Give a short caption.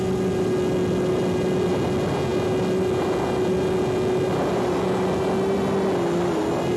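Quadcopter's electric motors and propellers running with a steady whine, heard up close from a phone mounted under the drone, the quad working hard under the heavy phone payload.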